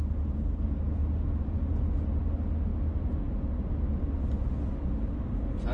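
Steady road and engine rumble heard inside a moving car's cabin on an expressway, heaviest in the deep bass.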